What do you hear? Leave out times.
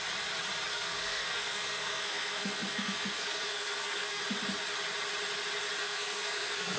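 Power drill running steadily at about 550 RPM, driving an impeller in a water tank: a steady motor whine over water churning.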